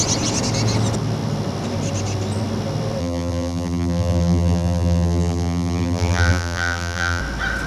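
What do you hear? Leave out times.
Chickadee nestlings inside a nest box begging: a rapid, high, buzzy chatter in long bursts while a parent is at the entrance hole.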